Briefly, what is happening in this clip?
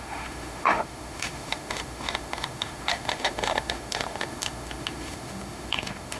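Small plastic and glass skincare bottles clicking and knocking as they are handled in and out of a hard travel case.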